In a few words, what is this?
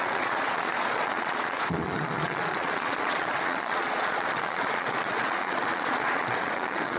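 applause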